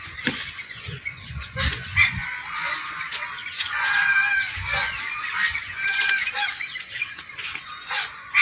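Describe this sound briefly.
Poultry calling.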